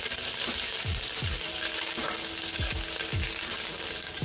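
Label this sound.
frying food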